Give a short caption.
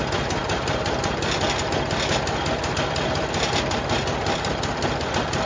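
Four-stroke gas engine of a Toro Power Max HD 828 two-stage snow blower, pull-started cold on choke after priming.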